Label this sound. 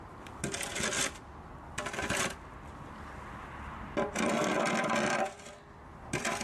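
manure fork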